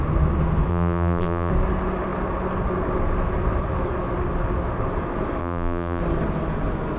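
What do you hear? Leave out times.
Riding a Lyric Graffiti fat-tire e-bike: a steady rumble of wind and tyre noise with a faint electric motor whine that slowly rises and falls in pitch as the speed changes.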